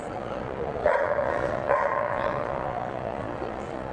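A Nova Scotia duck tolling retriever gives two loud barks, about a second in and again just before two seconds, each lasting under a second.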